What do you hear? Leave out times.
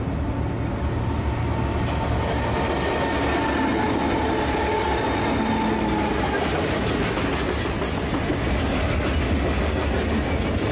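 Freight trains passing. First, freight cars roll by with steady wheel clatter. After a cut, a diesel-hauled freight comes on from a distance.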